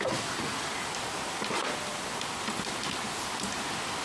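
A few faint, sharp clicks and light taps over a low steady hiss, the stronger click a little under two seconds in.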